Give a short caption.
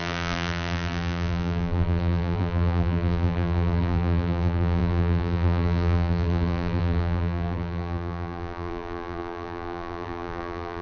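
Motorcycle and ferry travel noise.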